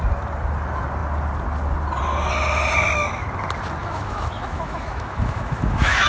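A rooster crows once, a call of about a second and a half starting about one and a half seconds in. A shorter, harsher call starts near the end.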